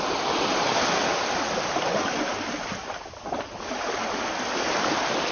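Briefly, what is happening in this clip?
Atlantic surf: small waves washing up over sand and running back, with no tones.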